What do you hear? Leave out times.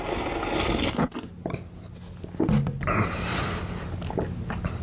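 Close-miked eating: a wooden spoon scraping and clicking in a plastic tub of Oreo ice cake softened with milk, with chewing and wet mouth sounds. Scattered short clicks.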